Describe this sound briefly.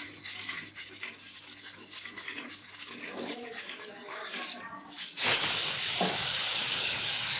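Pressure cooker hissing steam.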